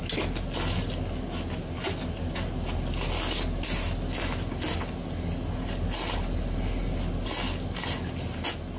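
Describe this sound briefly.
Wet slurping and sucking as a long octopus tentacle coated in chili oil is drawn slowly into the mouth, with irregular smacking and chewing clicks over a steady low hum.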